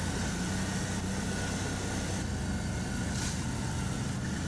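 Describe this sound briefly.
ATV engine running steadily while riding, at a fairly even pace with only small rises and falls in pitch.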